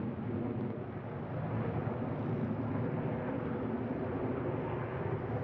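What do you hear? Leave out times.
JF-17 Thunder fighter's single Klimov RD-93 turbofan at high power as the jet manoeuvres overhead, a steady jet rush whose pitch sweeps up and down as the aircraft moves.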